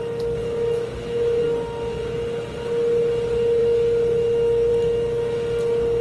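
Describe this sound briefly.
A steady, unchanging hum at one mid pitch, with a faint low rumble under it.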